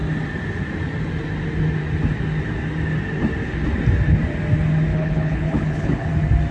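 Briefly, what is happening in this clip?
Sydney Trains double-deck electric train moving along the track.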